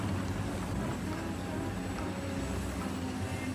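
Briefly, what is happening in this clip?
Caterpillar 385C hydraulic excavator's diesel engine running steadily while the machine digs.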